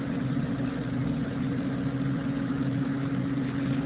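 A steady low hum of background noise, with no speech.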